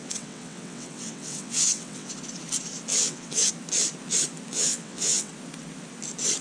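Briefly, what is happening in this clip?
Short, irregular scratching strokes of manicure work on long natural fingernails, some coming in quick runs, over a steady low hum.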